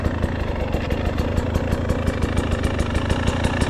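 Husqvarna TE 300 Pro two-stroke enduro motorcycle engine idling steadily, with an even pulse.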